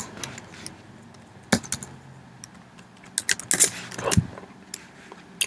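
Scattered computer keyboard keystrokes: a couple of isolated taps, then a quick run of about five near the middle, with quiet in between.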